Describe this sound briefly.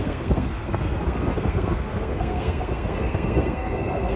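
Hong Kong double-decker electric tram running on street rails.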